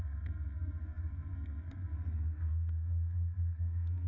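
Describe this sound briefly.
Golf cart driving along pavement, heard from a camera mounted on the cart: a loud, steady low rumble of wind and road noise.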